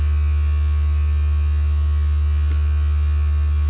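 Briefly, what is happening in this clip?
Steady low electrical hum, like mains hum, with fainter steady higher tones above it and no change in level.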